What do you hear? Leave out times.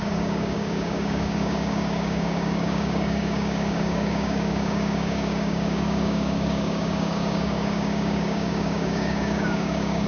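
The golf cart's pull-start gas engine running steadily through its rear exhaust as the cart moves off and drives along.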